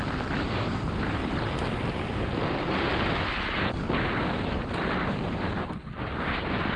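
Heavy wind noise buffeting the camera microphone of a mountain bike riding fast downhill, mixed with the tyres rumbling over a loose gravel track.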